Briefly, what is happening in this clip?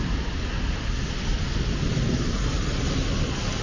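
Heavy rain falling steadily on a city street, mixed with road traffic.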